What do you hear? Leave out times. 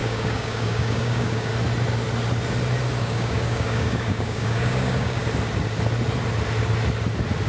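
Boat engine running at a steady pitch, with a faint high whine above it.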